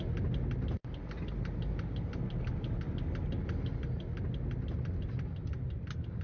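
Inside a car cabin: the engine runs at low speed with a steady low rumble, and a turn-signal relay ticks evenly at about three to four ticks a second as the car turns. The sound cuts out for an instant about half a second in.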